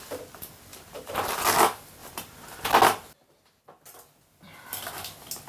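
Plastic mailer envelope rustling and crackling as it is handled and opened, in a few short bursts with the two loudest in the first half. About a second of dead silence falls in the middle.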